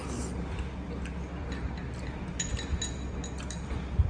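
Soft clicks and a brief ringing clink of chopsticks against a porcelain soup bowl about two and a half seconds in, over a low steady hum.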